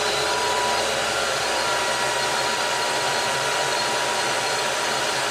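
Precision Matthews PM-1440GT lathe spindle running forward at 1350 RPM, belt-driven by a new Marathon E470 3 hp three-phase motor on a Hitachi WJ200 VFD. It finishes spinning up right at the start, then runs steadily with several steady whining tones, smooth and free of cogging or rattling.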